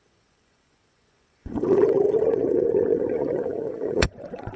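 A firecracker set off underwater. About one and a half seconds in, its burning fuse starts a loud, steady rush of bubbling gas. A little after four seconds the firecracker goes off with one sharp crack, followed by a short fading churn of water.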